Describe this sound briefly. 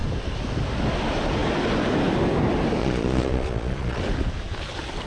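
Sea waves washing in over a sandy shore, with wind rumbling on the microphone.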